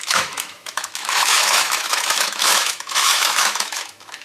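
Baking parchment crinkling and rustling in several bursts as it is handled to lift a roasted ribeye steak out.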